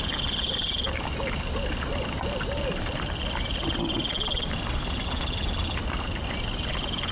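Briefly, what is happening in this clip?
Night insects chirping in high, regularly repeating bursts, with faint scattered clicks and rustles underneath.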